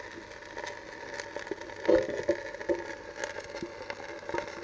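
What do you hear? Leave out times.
Chopped hot peppers frying in oil and a little water in a stainless steel pot while being stirred, the utensil scraping and knocking against the pot. There are a few sharp knocks.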